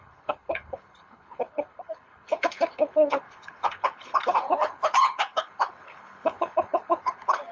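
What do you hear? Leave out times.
A flock of chickens clucking continually, with a rake scratching through old straw bedding on the coop floor.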